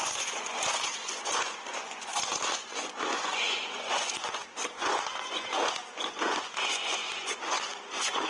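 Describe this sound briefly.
Hard cola ice bars thickly coated in matcha powder being bitten and crunched between the teeth: many sharp cracks and crackles in quick succession.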